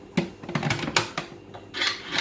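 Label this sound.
food processor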